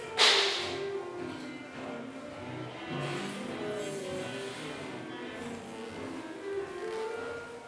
L'Aquila, Conservatorio 'A. Casella' - 2017-05-29 14-Conservatorio
L'Aquila AQ, Italy, 29 May 2017, 17:25